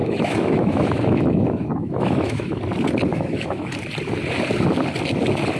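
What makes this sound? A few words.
wind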